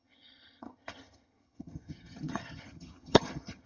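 Tennis ball struck by a racket freshly strung with Kirschbaum Flash 1.25 mm string: one sharp, loud pop about three-quarters of the way in. Before it come fainter ticks and the scuffing of footsteps on the clay court.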